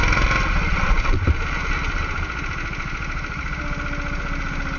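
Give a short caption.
Go-kart engines running, heard from on board a kart, a continuous drone with a strong low rumble.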